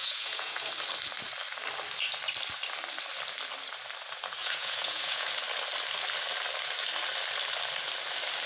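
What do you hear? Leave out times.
Banana flower vadas deep-frying in hot oil in a pan.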